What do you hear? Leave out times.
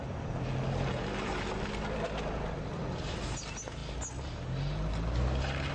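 Road traffic with vehicle engines running and passing, and aluminium beer cans clinking and scraping on asphalt as a straw broom sweeps them.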